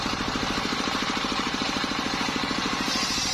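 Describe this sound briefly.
Stationary diesel engine running steadily, belt-driving a circular saw blade that rips through jackfruit wood. The cutting noise strengthens and eases several times as the slab is fed through the blade.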